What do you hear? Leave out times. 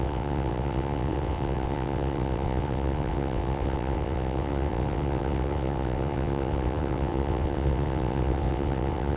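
Interior of a Mercedes-Benz Citaro C2 LE city bus under way: steady engine drone and road rumble.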